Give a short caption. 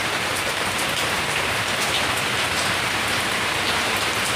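Steady rain falling on wet concrete paving and broad leaves, an even hiss with scattered sharper drop hits ticking through it.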